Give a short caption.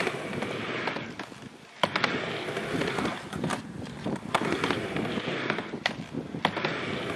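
Skateboard rolling back and forth on a metal quarter pipe, a continuous wheel rumble broken by sharp clacks of the board striking the ramp.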